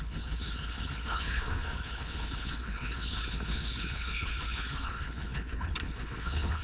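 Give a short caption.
A small boat's engine running steadily while under way, with a steady hiss over it.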